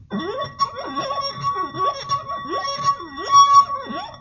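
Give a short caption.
Water-filled wine glass singing as a fingertip circles its rim: a steady ringing tone.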